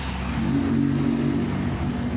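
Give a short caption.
A car driving past on the street.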